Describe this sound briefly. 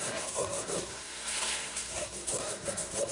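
A fine saw blade sawing through the plastic pin on the bottom of a quartz anniversary clock's rotating pendulum, in faint, rasping back-and-forth strokes as the pin is cut to length.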